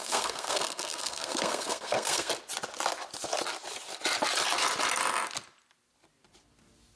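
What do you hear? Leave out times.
Cardboard toy box being opened by hand: the flap tearing and scraping with scattered clicks, in bursts.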